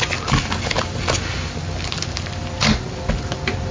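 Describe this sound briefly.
Thick, soft, spreadable slime being stretched, folded and pressed flat by hand, giving faint, scattered crackles and sticky clicks.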